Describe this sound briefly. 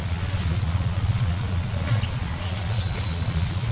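Outdoor ambience: a steady low rumble under a constant high insect buzz.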